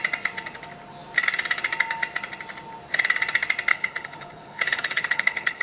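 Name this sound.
Stirling engine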